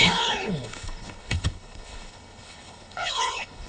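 A cat meowing twice: one call at the very start and another about three seconds in.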